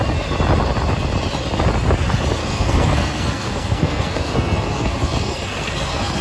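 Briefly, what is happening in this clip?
Intermodal freight train rolling past at a grade crossing: a steady rumble of flatcars carrying trailers and stacked containers, with wheels clacking over rail joints.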